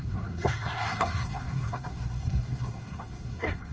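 A car's engine running low and steady as it creeps along a rough dirt track, heard from inside the cabin, with a few faint, short sounds over it.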